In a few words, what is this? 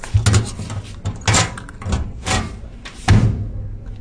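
knocks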